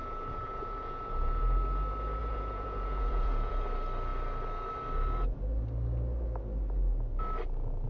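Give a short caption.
Car engine and road rumble heard from inside the cabin while driving in town traffic, swelling and easing with speed.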